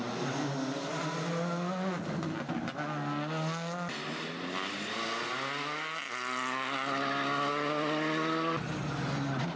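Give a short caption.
Škoda Fabia rally car's turbocharged four-cylinder engine revving hard up through the gears, its pitch climbing and dropping sharply at each shift, over several passes joined by cuts, with some tyre squeal in the corners.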